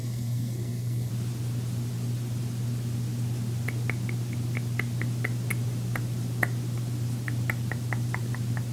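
Light clicks, a few per second and unevenly spaced, start about three and a half seconds in as a Samsung Galaxy S3's touchscreen is tapped and swiped. A steady low hum runs underneath.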